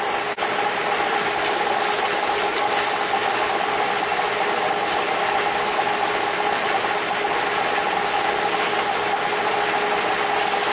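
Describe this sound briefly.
Shopsmith belt sander running steadily with a whine in two tones, as the edges of a small mahogany box are pressed lightly against its worn 120-grit belt and the wood rubs on the abrasive.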